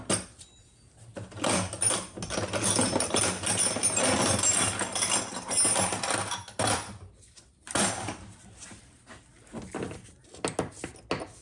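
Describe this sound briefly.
Hammer blows on a drift punch driving in the pin that holds the gear on a TH350 transmission governor's shaft: a series of sharp metallic taps, several in quick pairs.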